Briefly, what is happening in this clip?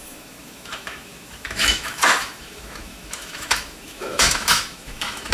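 A newly installed door lockset being tried with a key: irregular sharp metallic clicks and clacks, about a dozen, as the key goes in and the lock and latch are worked. The lock is working.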